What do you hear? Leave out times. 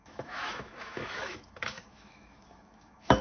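Cardboard box and tissue paper rustling as a gift is unpacked.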